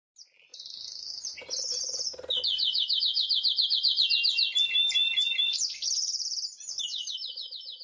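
Birdsong: high, rapid trills of evenly repeated chirping notes, with two birds overlapping at times.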